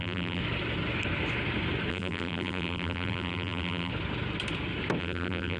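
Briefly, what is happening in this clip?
A small fishing boat's engine idling steadily, with a few light clicks and knocks over it.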